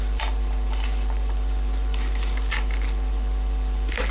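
A steady low electrical hum, with three short clicks spread through it, the last and loudest near the end.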